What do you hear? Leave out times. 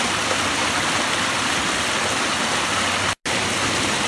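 Steady rush of creek water running over rocks.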